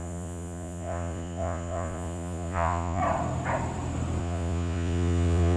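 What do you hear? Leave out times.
Hunting dogs yelping and barking in quick bursts of several calls, as dogs do on the chase in a wild boar hunt.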